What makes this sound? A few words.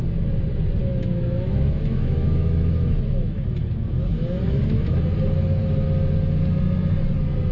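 vehicle engine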